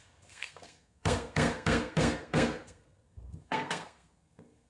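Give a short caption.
Mallet tapping the dovetail joints of a wooden drawer together for a dry fit. Scattered single knocks.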